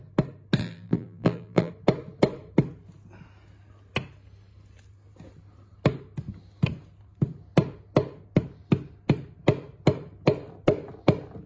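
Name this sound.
hammer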